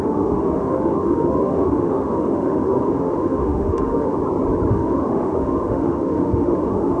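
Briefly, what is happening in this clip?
Steady hubbub of a very large crowd of pilgrims, many distant voices blending into one even murmur.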